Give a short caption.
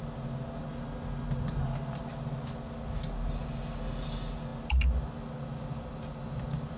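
Computer keyboard keys and mouse buttons being clicked.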